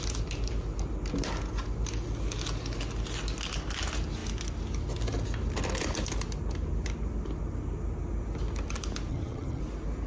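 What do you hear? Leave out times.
Light clicks, taps and clatter of small boxed toiletries and packets being handled and knocked against clear plastic organizer trays, over a steady low hum.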